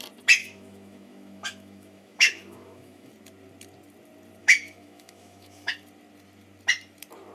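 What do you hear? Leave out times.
Scissors snipping paper: about a dozen short, sharp snips at an uneven pace.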